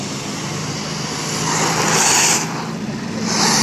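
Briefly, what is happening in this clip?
Quanum Vandal 1/10 4WD electric RC buggy driving fast on rough asphalt.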